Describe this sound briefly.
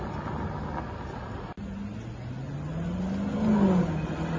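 Cars driving past on a street.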